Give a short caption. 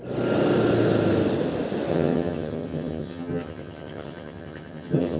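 Small boat's outboard motor running under way.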